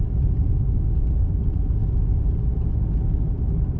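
Steady low rumble of a car driving on a snow-covered highway, heard from inside the cabin: tyre and road noise with the engine running underneath.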